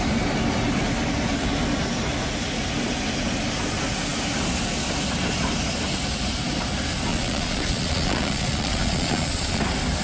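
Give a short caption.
Victorian T-class diesel locomotives running as they haul a train past, a steady engine din mixed with wheels on the rails.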